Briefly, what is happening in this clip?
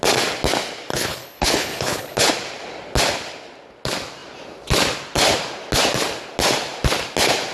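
Fireworks going off in a rapid string of sharp bangs, each echoing away, with a brief lull.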